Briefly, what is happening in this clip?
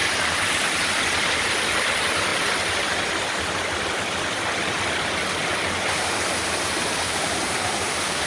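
Small waterfall and rocky creek running: a steady rush of water spilling over rocks into a pool and cascading between boulders.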